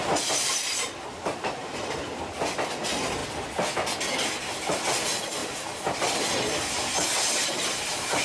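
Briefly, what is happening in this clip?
Odakyu 50000-series VSE Romancecar electric train passing close by: a steady rushing rumble.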